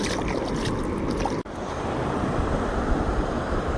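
Steady rushing of a small waterfall pouring into a pond, with a momentary dropout just under one and a half seconds in.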